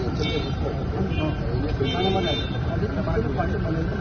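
Several men's voices talking together in a group, over a steady low background rumble.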